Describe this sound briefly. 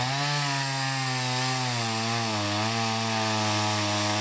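Two-stroke chainsaw at full throttle cutting through a hickory log, its pitch sagging and recovering again and again as the chain, not very sharp, labours in the hard, muddy wood.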